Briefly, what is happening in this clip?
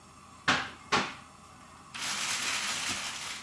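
Kitchen tidying.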